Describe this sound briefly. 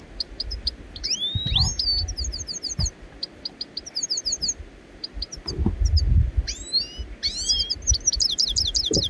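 Small birds chirping again and again in quick, sweeping high chirps. Under them come dull low thuds and rustling as snow is pushed off a tarp with a wooden pole.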